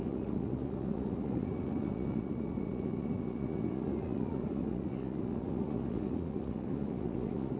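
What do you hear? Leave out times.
Steady cabin roar of a Boeing 737-300 in the climb, heard inside the cabin from a seat over the wing: its CFM56-3 jet engines and the rush of air along the fuselage.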